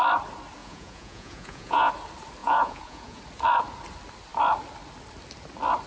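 A crow cawing: a series of six short, faint calls, spaced about one to one and a half seconds apart.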